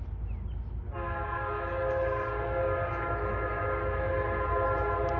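Air horn of an Amtrak GE P32AC-DM locomotive sounding one long, steady blast that starts about half a second in, over a low rumble.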